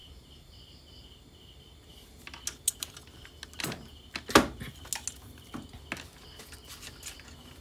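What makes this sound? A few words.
multimeter probes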